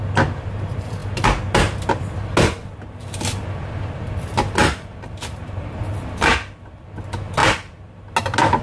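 Kitchen knife chopping through a corn cob and striking the cutting board: about ten sharp knocks at uneven intervals.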